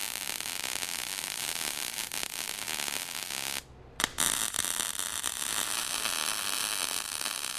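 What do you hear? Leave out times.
Wire-feed (MIG) welding arc running on a steel truck frame rail, a steady hiss.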